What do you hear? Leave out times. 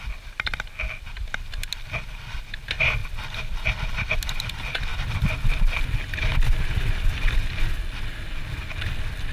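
Trek Slash mountain bike riding down a dirt forest trail: tyre noise and the bike rattling and knocking over bumps, with a low rumble.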